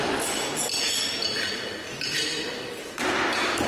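Throwing knives striking targets: two sharp knocks with a metallic ring, one right at the start and one about three seconds later, with lighter clinks in between, each echoing in a large hall.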